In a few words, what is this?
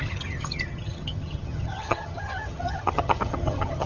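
chicken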